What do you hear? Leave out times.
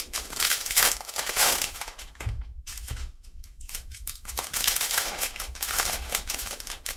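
Foil trading-card pack wrappers being torn open and crinkled, in repeated irregular bursts of rustling.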